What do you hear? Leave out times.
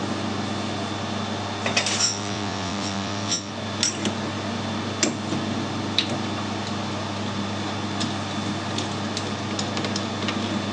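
Scattered metallic clinks and knocks as a lathe's three-jaw chuck, chuck key and die holder are handled.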